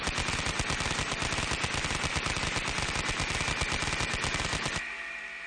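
A long burst of rapid automatic gunfire lasting about five seconds, then cutting off suddenly, over a high steady whine that lingers and slowly fades after the shots stop.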